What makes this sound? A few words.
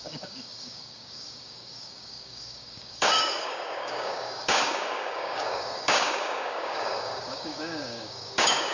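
pistol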